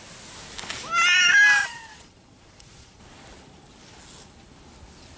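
Cat meowing twice: a high call that ends just after the start, then a longer meow about half a second in whose pitch bends and falls away at the end.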